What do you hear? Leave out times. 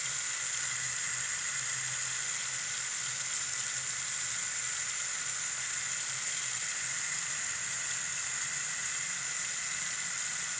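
A few faint clicks and knocks of handling.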